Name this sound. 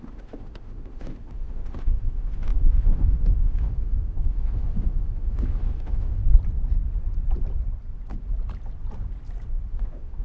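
wind and water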